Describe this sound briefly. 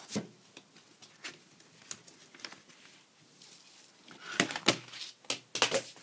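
Handling noise from a 12-inch vinyl record and its cardboard sleeve being handled and the record drawn out.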